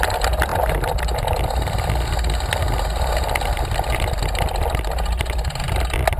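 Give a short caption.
Steady wind rushing and rumbling over the microphone of a handlebar-mounted camera on a road bicycle while riding.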